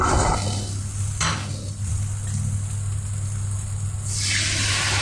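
Hot water poured from a bowl into a hot nonstick pan of fried spice paste and potatoes, sizzling and hissing as it hits. A brief scrape of the spatula comes at the very start.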